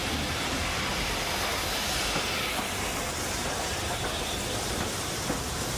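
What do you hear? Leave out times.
Steam locomotive and tender drawing a passenger train into the platform and rolling past close by, a steady running noise of the moving train.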